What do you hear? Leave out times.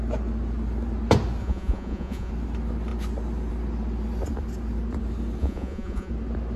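Small metal clicks and ticks from snap ring pliers seating a snap ring over a valve in the bore of an E4OD/4R100 transmission pump.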